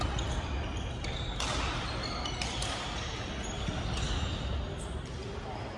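Badminton racquets smacking the shuttlecock during a doubles rally: several sharp hits at irregular intervals, with court shoes squeaking briefly on the wooden floor.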